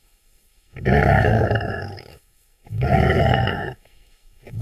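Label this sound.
big cat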